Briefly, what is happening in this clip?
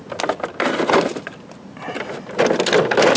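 Plastic packer mechanism of a toy rear-loader garbage truck being turned by hand, the compactor blade clicking and rattling in irregular bursts as it cycles through the hopper.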